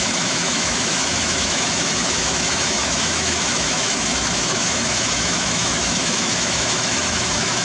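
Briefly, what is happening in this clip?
Small waterfall cascading over rocks into a pool: a steady, unbroken rush of water.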